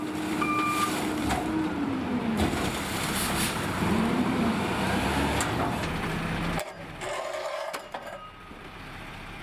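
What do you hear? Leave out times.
Peterbilt 520 McNeilus rear-loader garbage truck running at a steady raised engine speed, its hydraulics working, with cracking and knocking as bulky waste and palm fronds are loaded and packed.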